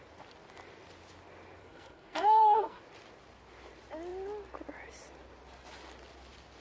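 A woman's short, loud vocal exclamation of disgust, a rising-then-falling "ugh"-like cry, about two seconds in, followed by a quieter second one about four seconds in, over the stinking rubbish she is picking up.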